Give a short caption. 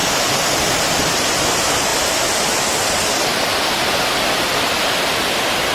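Flash floodwater rushing over fields, a loud, steady wash of noise.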